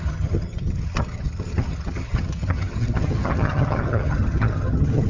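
Enduro mountain bike riding down a dry dirt trail: a constant rumble of tyres over dirt, roots and stones, with frequent sharp clicks and rattles from the bike and loose rocks.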